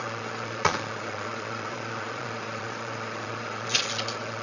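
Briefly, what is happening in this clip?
A steady low electrical hum runs throughout.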